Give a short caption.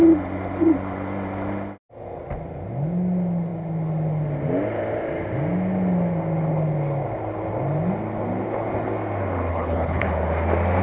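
Off-road 4x4 engines revving up and down as the vehicles churn through mud and shallow water.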